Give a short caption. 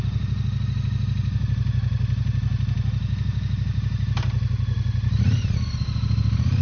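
Triumph parallel-twin motorcycle engine idling with an even, low pulse just after being started.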